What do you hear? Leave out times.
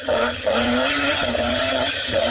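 Enduro motorcycle engine, heard from a camera mounted on the bike, revving up and down over and over as the throttle is opened and closed. A few short thumps come from the bike going over bumps.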